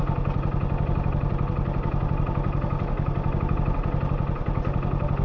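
Motorcycle engine idling steadily, a fast even putter that holds the same speed and loudness throughout.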